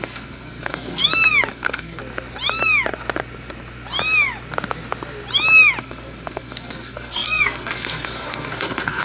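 Newborn kitten mewing: short, high-pitched cries that rise and fall, about one every second and a half, six or so in all. Rustling and handling noise takes over near the end.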